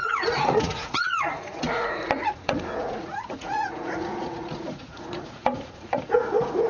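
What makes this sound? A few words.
puppy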